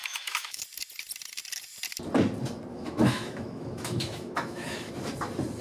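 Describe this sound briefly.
Fast-forwarded sounds of timber framing work: a dense run of quick knocks and clatter from wooden framing boards being handled and set in place.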